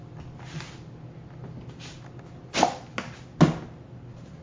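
Handling noise from a handheld camera being moved around: a couple of soft rustles, then two short, sharp knocks less than a second apart in the middle.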